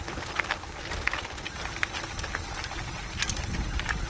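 Mountain bike rolling downhill on a dirt road strewn with dry eucalyptus leaves and bark. The tyres crackle and crunch, with scattered sharp ticks over a low rumble.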